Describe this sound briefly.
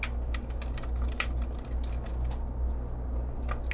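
Wire whisk stirring thick Alfredo cheese sauce in a stainless steel pot: irregular light clicks and scrapes of the whisk against the pot's sides and bottom, over a steady low hum.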